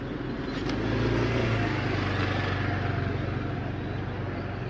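A car engine idling close by, a steady low hum that swells a little about a second in.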